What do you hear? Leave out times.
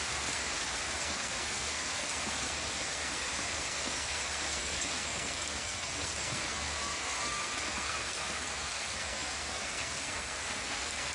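Steady rain falling on garden leaves and ground, an even hiss with a few sharper drips landing close by now and then.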